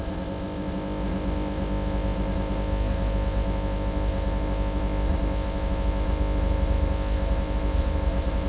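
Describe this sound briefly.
Steady electrical mains hum with a faint buzz of overtones.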